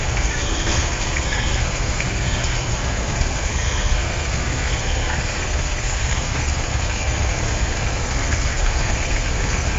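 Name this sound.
bird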